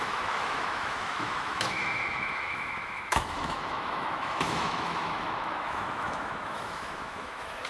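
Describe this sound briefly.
Ice hockey play heard at close range: a steady scraping hiss of skate blades on ice, broken by sharp clacks of sticks and puck.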